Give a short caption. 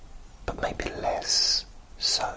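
Whispered speech.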